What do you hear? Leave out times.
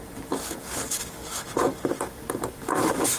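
Hands handling a foam-core dollhouse room box and its tape wire: scattered light taps and clicks with short rubbing scrapes.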